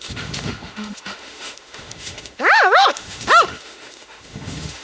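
A small dog giving three high-pitched yelping barks in quick succession about halfway through, each rising and falling in pitch.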